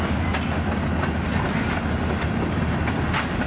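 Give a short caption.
Freight cars of a long train rolling past close by: a steady, loud rumble of wheels on rail, with irregular clicks and clatter as the wheels pass over the rail joints.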